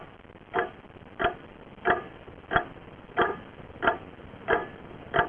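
A clock ticking steadily in an otherwise quiet room, about three ticks every two seconds.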